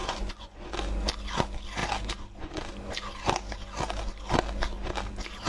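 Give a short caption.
Crushed ice dusted with matcha powder being bitten and chewed, a loud, dense run of crisp crunches and cracks close to a clip-on microphone.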